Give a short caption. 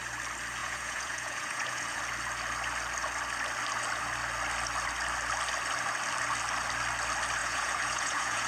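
Waterfall: a steady rush of falling water.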